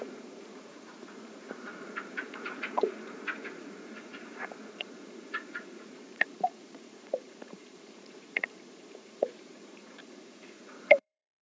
Kanaleneiland, Utrecht, The Netherlands - hydrophones & work
Hydrophones in canal + stereo microphone
12 March, 13:30